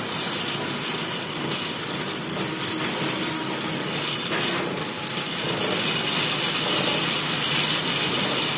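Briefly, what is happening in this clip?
Bus engine and cabin noise from the driver's cab: a steady mechanical hum with road noise as the bus rolls slowly.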